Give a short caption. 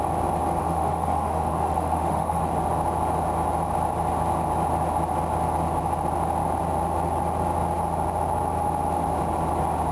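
Cessna 172H's six-cylinder Continental O-300 engine and propeller droning steadily, heard from inside the cabin on approach to a landing.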